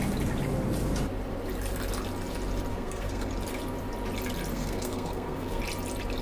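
Whey dripping and trickling faintly into a steel strainer as chhena wrapped in muslin cloth is squeezed by hand.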